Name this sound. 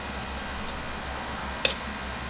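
ladle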